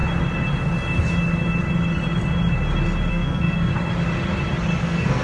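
Steady low hum of a running machine, with a faint steady high whine above it.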